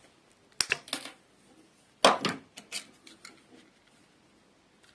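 Diagonal side cutters snipping at a white coaxial cable: sharp clicks about half a second in, then a louder cluster of crunchy clicks and snips around two seconds in.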